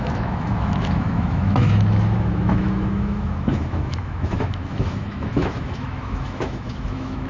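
Footsteps and knocks of someone moving about inside a small travel trailer, with a hard thump about two seconds in and a brief low hum after it.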